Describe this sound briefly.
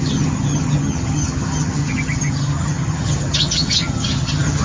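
Small birds chirping repeatedly in quick, high, falling notes.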